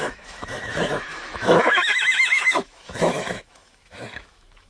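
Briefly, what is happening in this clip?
A horse neighing.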